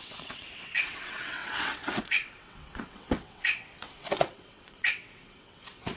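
Cardboard shoe box being opened and handled: its flap pulled open and lid lifted, with a scraping rustle of cardboard sliding about a half to two seconds in and irregular knocks and taps of the box throughout.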